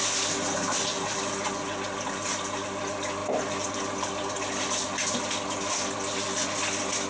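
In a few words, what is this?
dishwasher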